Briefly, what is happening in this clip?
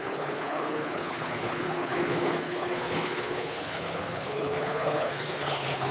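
A road vehicle's engine accelerating, off camera. Its pitch rises several times over a steady background noise.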